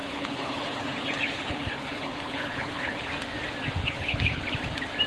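A swarm of wild honeybees buzzing in a steady hum as they fly around their smoked nest, with a few low thumps about three and a half to four and a half seconds in.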